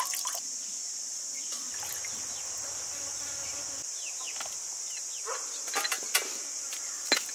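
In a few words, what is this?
water splashing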